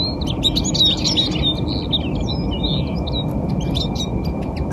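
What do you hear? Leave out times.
Small finches chirping and twittering over and over, short high calls and quick gliding notes.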